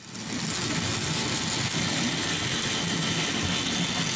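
ScaleTrains N scale GE Tier 4 GEVO model locomotive running under load with a train of 34 freight cars, a steady whirring and rolling noise of motor and wheels on the track. The noise starts just after a short silence.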